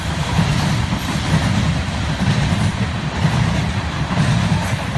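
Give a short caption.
A coal train rolling past close by, its coal cars passing one after another with a steady low rumble and rattle of wheels on the rail.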